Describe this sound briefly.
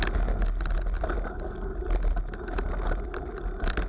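Steady rumble of a vehicle-mounted camera travelling over packed snow and icy ruts, with many small knocks and rattles as it jolts over the bumps.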